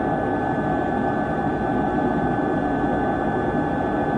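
Steady in-flight cockpit noise of a DC-9 airliner on approach, as on a cockpit voice recording: an even hiss and rumble with a thin steady high tone running through it, sounding dull with no highs.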